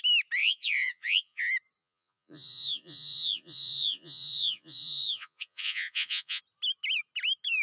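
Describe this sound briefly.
Caged songbird singing loudly in bouts.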